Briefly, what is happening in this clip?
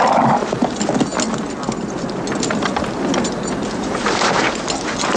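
Horses walking, their hooves clip-clopping in an uneven, unhurried rhythm.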